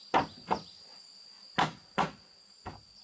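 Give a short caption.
Irregular, sharp wooden knocks and thuds as heavy wooden boards are handled and set against the timber posts of a house frame, sometimes two or three in quick succession.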